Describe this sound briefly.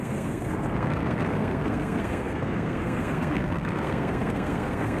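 Loud, steady wind buffeting a helmet-mounted camera's microphone during a downhill ski run, mixed with skis scraping over packed snow.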